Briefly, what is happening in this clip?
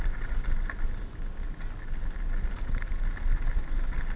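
Mountain bike rolling fast downhill over gravel, with a steady crunch and rattle of tyres and bike and a rumble of wind on the microphone.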